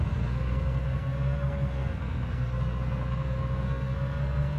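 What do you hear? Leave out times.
Massey Ferguson 290 tractor's four-cylinder diesel engine running steadily under load while pulling a tillage implement through dry soil, with a wavering whine on top of the engine drone.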